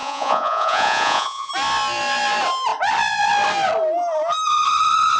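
Two men screaming at full voice: long, sustained, high-pitched yells that waver and glide in pitch, one after another with short breaks for breath.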